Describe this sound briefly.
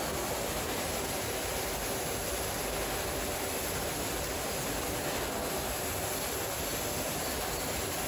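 Steady machine noise of a running bottle packaging line (unscrambler, conveyors and sleeve applicator), an even rushing din with no distinct beat or tone.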